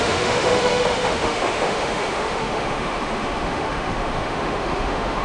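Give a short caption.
Odakyu 3000 series electric train's Mitsubishi IGBT-VVVF inverter and open four-pole induction motors whining as it accelerates.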